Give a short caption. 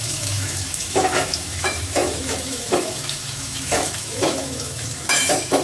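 Metal spatula scraping and tapping against an aluminium kadai as fried vegetables and nuts are scooped out into a steel bowl, over the sizzle of hot oil and ghee.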